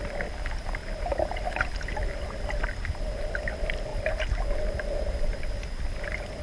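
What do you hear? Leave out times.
Muffled underwater ambience heard through the water.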